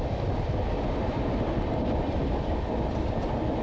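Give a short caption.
Chennai–Bangalore AC Double Decker Express rolling out of a station, heard at an open coach door: a steady running noise of wheels on track.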